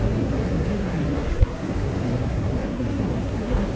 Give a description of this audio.
Voramar, Rode nt-5 (Omni) + Mixpre + Tascam Dr-680, With Jercklin "Disk" DIY